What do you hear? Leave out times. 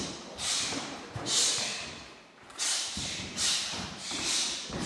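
Martial arts kicking drill.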